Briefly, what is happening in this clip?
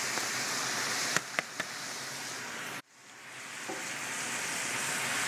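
Chicken and bell pepper strips sizzling steadily in a hot cast iron skillet.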